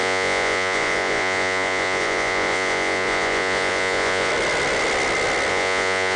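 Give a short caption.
Paramotor engine and propeller running steadily in flight, very loud and close, holding one constant pitch with no change in throttle.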